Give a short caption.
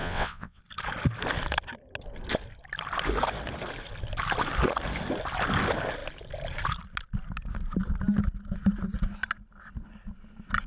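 Sea water rushing, splashing and gurgling against an action camera as it is dragged through the waves and dunked under the surface, with choppy surges and sudden dropouts.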